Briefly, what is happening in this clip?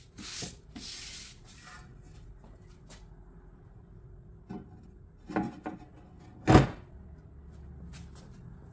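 Wooden tabletop being handled and set onto its wooden frame: scattered knocks, rubs and scrapes of wood on wood.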